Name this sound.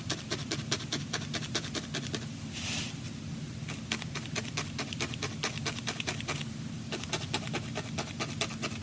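felting needle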